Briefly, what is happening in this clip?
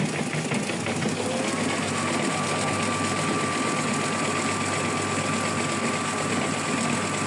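Brandt washing machine running with a steady motor hum and a thin high whine.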